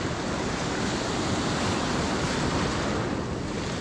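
Ocean surf breaking and washing up the beach: a loud, steady rush of water that eases a little near the end.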